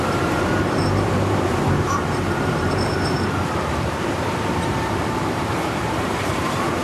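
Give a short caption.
Pilot boat's engine running steadily under a constant rush of wind and rough sea, with a faint high whistle that wavers slowly in pitch.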